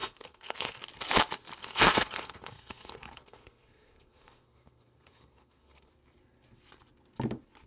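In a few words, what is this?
card pack wrapper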